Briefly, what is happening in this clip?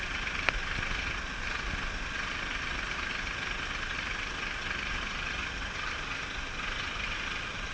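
Heavy asphalt truck's diesel engine running steadily while its spreader body lays asphalt.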